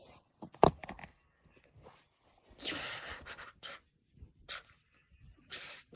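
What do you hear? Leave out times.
Rustling and scraping of plush toys and fabric handled close to a phone's microphone, in short noisy bursts.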